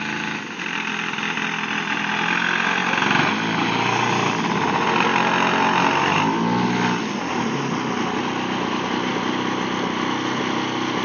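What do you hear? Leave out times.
Engine and propeller of a large-scale CARF SU-31 radio-controlled aerobatic model plane running on the ground.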